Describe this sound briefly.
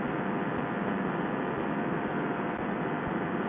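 Fresh Breeze Monster paramotor's two-stroke engine and propeller running steadily at flying power, over a haze of wind noise.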